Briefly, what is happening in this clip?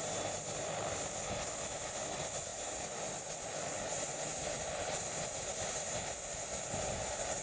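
Fairchild-Hiller FH1100 helicopter's Allison 250 turboshaft engine running on the ground with main and tail rotors turning, a steady high-pitched turbine whine over the rotor and engine noise.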